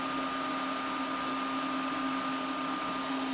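Steady whooshing fan noise from a running kitchen appliance, with a constant low hum and a higher whine that do not change.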